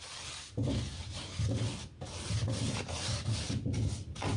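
Rubbing strokes by hand against the wooden chair, a scratchy hiss in irregular strokes about one or two a second.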